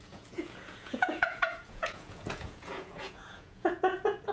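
Excited shrieks and laughter from a woman and a man, ending in a quick string of short laughing bursts.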